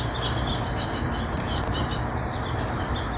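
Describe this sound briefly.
Small songbirds chirping, with many quick high-pitched chirps in rapid succession over a steady background hiss.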